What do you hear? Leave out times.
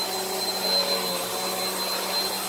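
Bissell Powerforce Helix bagless upright vacuum running while pushed over carpet: a steady motor drone with a thin high-pitched whine on top, its pitch wavering slightly.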